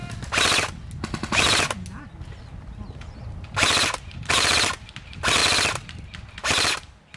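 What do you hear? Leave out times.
Airsoft electric rifle (AEG) firing on full auto in short bursts.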